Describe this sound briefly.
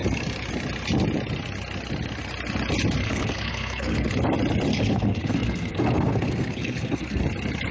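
Massey Ferguson 240 tractor's three-cylinder diesel engine running steadily to drive a belt-driven tubewell pump, mixed with the continuous gush of water pouring from a 6-inch delivery pipe into a concrete basin.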